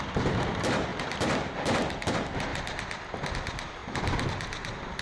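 Blank gunfire in a staged street battle: irregular sharp shots, a dozen or so, sometimes several in quick succession, over a steady background haze.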